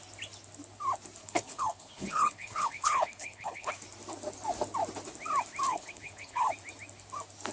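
Skinny pig (hairless guinea pig) making a string of short squeaky calls, each sliding down in pitch, roughly two a second with irregular gaps. Twice, a run of quick faint high ticks, about seven a second, sounds behind the calls.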